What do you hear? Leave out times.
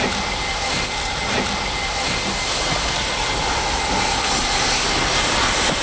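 Steam whistle of a Pakistan Railways HG/S class 2-8-0 steam locomotive: one long blast.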